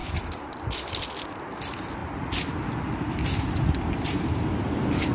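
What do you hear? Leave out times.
Footsteps crunching over a beach of smooth pebbles, with stones clicking sharply underfoot at an irregular pace. A steady low rumble runs underneath.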